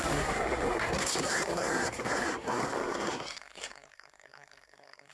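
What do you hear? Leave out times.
Onboard sound of a Freewing P-51D radio-control warbird on approach: steady wind rush over the airframe with the electric motor's whine.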